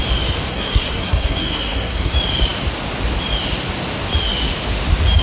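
A bird calling one short, high, slightly falling note over and over, about eight times, roughly one every three-quarters of a second. Soft low thumps and rustling sound underneath.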